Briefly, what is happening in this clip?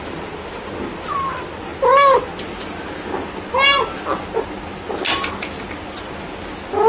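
Mother cat meowing at her kitten.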